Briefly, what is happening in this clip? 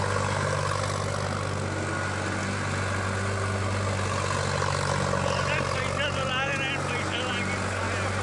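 Sonalika 745 III Sikander tractor's three-cylinder diesel engine running steadily under load while driving an SL 200 rotavator that tills dry soil.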